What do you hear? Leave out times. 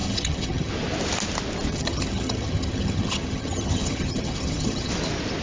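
Footsteps crackling through dry leaves and twigs on the forest floor, with scattered clicks that thin out as the walker moves away.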